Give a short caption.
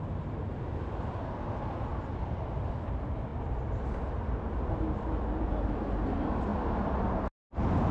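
Steady road traffic noise from cars on the roads around a motorway roundabout.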